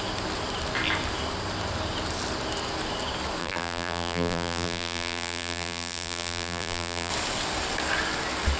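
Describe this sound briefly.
Masala-coated fish sizzling on a wire grill over charcoal embers: a steady hiss with a few sharp clicks.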